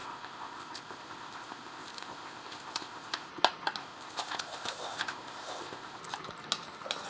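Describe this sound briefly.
A person eating rice in beef-and-egg sauce from a bowl with chopsticks.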